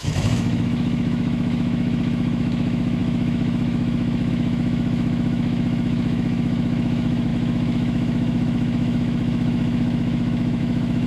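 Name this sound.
lift engine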